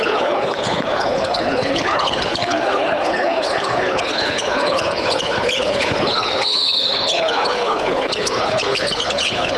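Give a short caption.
Basketball game sound in a gym: a ball bouncing on the hardwood court amid a steady chatter of players' and spectators' voices. Several brief high-pitched squeaks come through now and then.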